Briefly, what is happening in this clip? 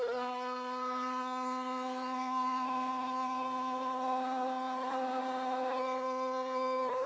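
JET JJP-8BT jointer-planer's 13-amp motor and cutterhead running in planer mode under load, planing a mahogany board.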